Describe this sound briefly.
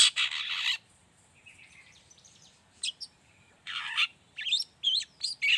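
A young long-tailed shrike (cendet trotol) singing a rapid, scratchy 'ngriwik' chatter. It comes in long runs of quick, harsh notes broken by short pauses.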